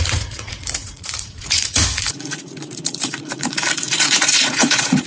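Tape being slit with a knife and peeled off a silicone mould: a run of crackling and tearing, with one sharp click about one and a half seconds in.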